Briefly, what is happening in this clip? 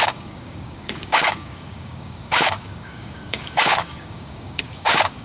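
Colt M4A1 airsoft electric gun (AEG) firing single shots on semi-automatic.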